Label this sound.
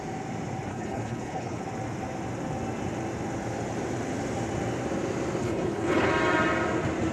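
train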